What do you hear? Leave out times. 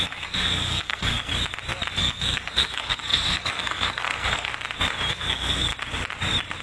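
A string of firecrackers going off: rapid, irregular pops packed closely together and continuing without a break.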